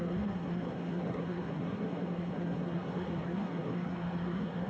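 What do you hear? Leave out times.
Federal Signal STH-10A siren sounding the daily noon whistle, holding a steady low tone at full speed.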